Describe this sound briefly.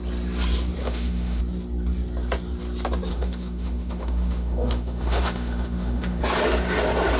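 Chainsaw bar and chain being lifted out of a soaking tub and handled, with rubbing and scraping of metal.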